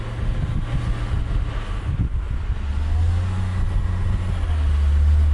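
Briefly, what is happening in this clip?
Wheel loader's diesel engine running.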